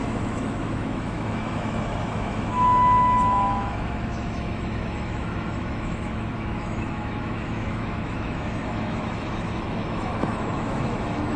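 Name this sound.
traffic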